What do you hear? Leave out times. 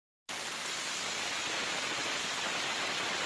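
Motorcycles racing at speed, heard from a moving motorcycle.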